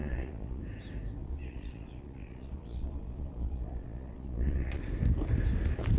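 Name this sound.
footsteps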